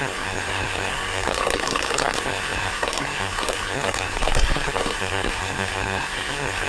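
Steady electrical mains hum with mouse clicks over it: a quick run of clicks about a second in, then single clicks every half second or so until about halfway through, as the gradient angle spinner is stepped up.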